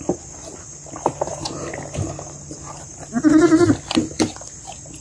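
A goat bleats once, a short wavering call of about half a second, about three and a half seconds in, over faint scattered clicks.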